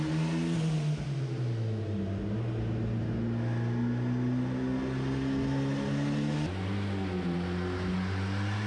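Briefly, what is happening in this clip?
Turbocharged Honda K20A3 inline-four running on a chassis dyno.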